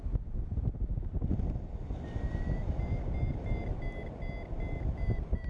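Wind rushing over the microphone in flight. About two seconds in, a paragliding variometer starts beeping: a high tone that rises slightly in pitch and breaks into a rapid string of short beeps, the instrument's signal that the glider is climbing in lift.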